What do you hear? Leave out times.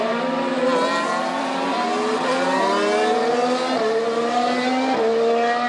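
2017 Formula 1 cars' turbocharged V6 hybrid engines at racing speed, several cars passing one after another, their pitch climbing and falling in steps.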